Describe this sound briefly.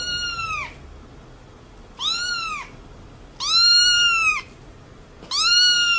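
Kitten meowing repeatedly.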